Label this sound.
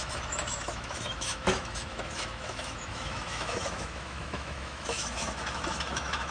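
construction machinery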